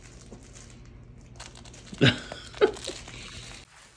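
A cat wrestling with and biting a plush carrot kicker toy, with two short sharp noises about half a second apart, a little after two seconds in.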